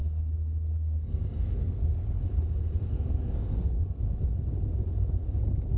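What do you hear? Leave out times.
Toyota HJ61 Land Cruiser with its 12H-T turbodiesel straight-six driving on the road: a steady low engine and road rumble.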